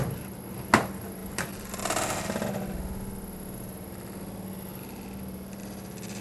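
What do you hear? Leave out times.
A skateboard popping and slapping down on a hard floor during repeated frontside half-cab heelflip attempts: a string of sharp clacks and knocks.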